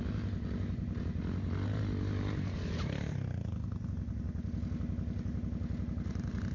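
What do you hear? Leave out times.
A sport quad (ATV) engine idling steadily at close range.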